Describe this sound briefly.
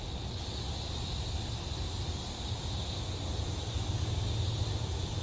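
Outdoor storm ambience: a steady low rumble with an even, high insect chorus over it.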